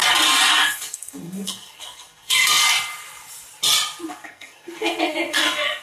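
Metal spatula scraping and clanking against an aluminium wok while stir-frying chunks of luffa, in about four separate ringing strokes.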